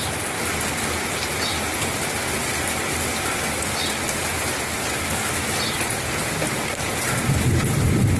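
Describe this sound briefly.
Rain falling steadily.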